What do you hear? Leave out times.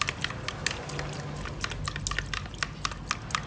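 A toothbrush stirring a thick mixture of dish soap and gasoline in a small plastic tray: a run of quick, irregular wet clicks as the mix is worked smooth and thick.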